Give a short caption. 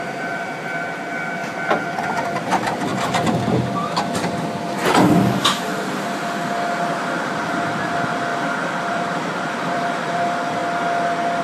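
Iyotetsu 3000 series (ex-Keio Inokashira Line 3000 series) electric train running, heard from inside the car: steady wheel-and-track rumble with a steady high electrical whine.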